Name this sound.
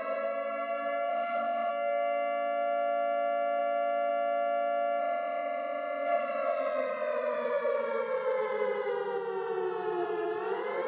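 siren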